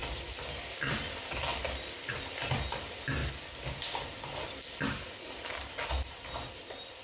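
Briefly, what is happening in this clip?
Chicken-breast patties shallow-frying in hot oil in a stainless steel pan, sizzling steadily. A fork clicks and scrapes against the pan as the patties are turned.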